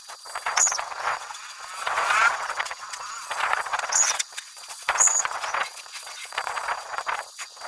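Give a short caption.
Arc welding with a 2.0 mm stainless-steel stick electrode (SS-308) on stainless tubing.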